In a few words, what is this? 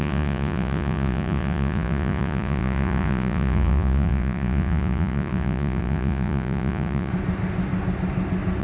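diesel locomotive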